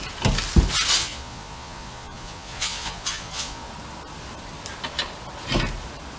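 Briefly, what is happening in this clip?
Cast-iron brake caliper knocking and clinking against the brake disc and its mounting as it is worked back into place by hand. A few scattered, irregular metal knocks.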